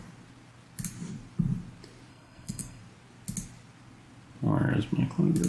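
A few faint computer mouse clicks, spaced roughly a second apart, over near silence, with a brief soft murmur of voice near the end.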